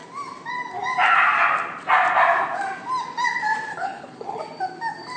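Kai Ken puppies and dogs at play: short, high yips and whines repeated over and over, with two louder, harsher barks about a second and two seconds in.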